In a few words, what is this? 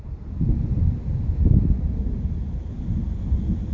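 wind noise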